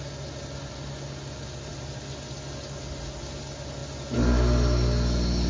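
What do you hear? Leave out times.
Haas Minimill HE CNC machining center milling under flood coolant.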